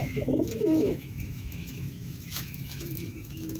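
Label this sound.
pigeon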